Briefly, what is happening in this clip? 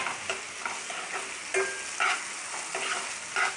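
Chopped onion and green capsicum frying in oil and butter in a non-stick kadai, with a steady sizzle.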